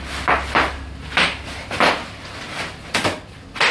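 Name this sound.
bubble wrap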